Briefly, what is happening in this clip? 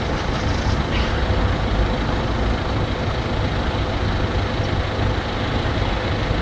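Steady low engine and traffic rumble, slowly getting louder.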